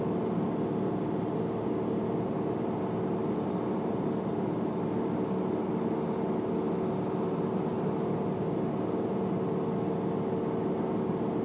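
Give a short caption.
Cessna light aircraft's piston engine and propeller running at a steady drone, with no change in pitch or loudness.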